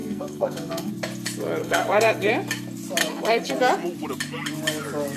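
A metal spoon scraping and clicking against the inside of a plastic jar as seasoning is spooned out over a cooking pot, with a steady low hum underneath.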